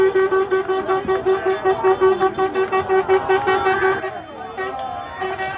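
A horn sounding in rapid short blasts, about five a second, over a crowd of fans shouting and chanting; the honking breaks off about four and a half seconds in and starts again near the end.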